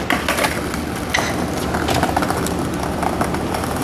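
Skateboard being stepped onto and pushed off across stone tile paving: the wheels roll with a low, even noise and a few light, irregular clicks.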